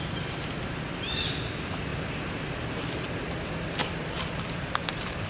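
Footsteps crunching and crackling on dry leaf litter about three and a half seconds in, over a steady low outdoor background, with one short high chirp about a second in.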